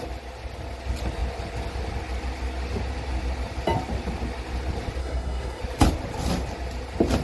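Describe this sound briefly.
Rotted vinyl flooring and crumbling particleboard subfloor being torn and pried up.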